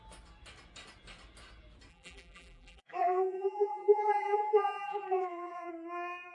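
A dog howling: one long, loud howl of about four seconds, held nearly level and sagging a little before it stops. Before it, a quick run of clicking and rattling, as of metal bars and a padlock being shaken.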